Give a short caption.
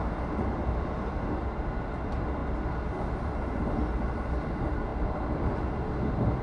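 Argo Sindoro passenger train running on the rails.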